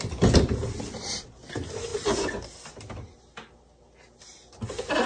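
A closet door being opened: a loud knock about half a second in, followed by scraping and rattling, with another burst of rattling near the end.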